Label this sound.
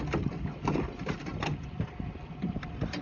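boat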